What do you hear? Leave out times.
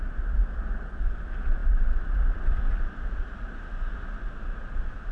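Wind buffeting the microphone of a camera carried on a moving bicycle, with a steady rolling hiss and low rumble from the ride.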